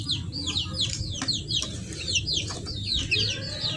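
Young chick peeping: a run of short, high, falling peeps, several a second.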